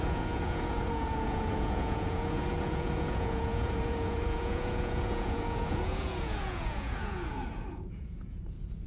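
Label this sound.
electric chainsaw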